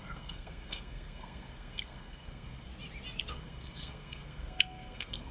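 Budgerigars chirping in short, high, scattered calls, with close chewing and mouth clicks.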